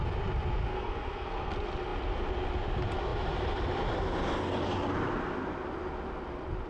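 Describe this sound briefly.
Wind rushing over the microphone and road noise during a bicycle ride, loud and steady.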